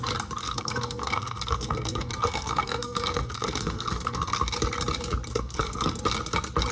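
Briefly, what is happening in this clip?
A straw stirring a powdered greens drink into water in a tall drinking glass.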